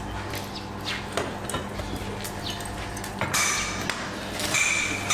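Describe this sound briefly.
Metal clinks and scraping from a long-handled shovel working the charcoal bed under rotisserie spits.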